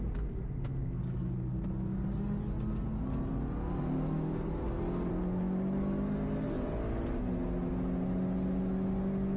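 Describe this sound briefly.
VW Golf GTI TCR's turbocharged four-cylinder engine pulling hard under full throttle, heard from inside the car. The pitch climbs steadily and drops sharply at each upshift, several times.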